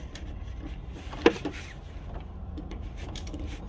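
Light clicks and rubbing from handling a screw and a plastic clip on the truck's hood trim, with one sharper click about one and a half seconds in.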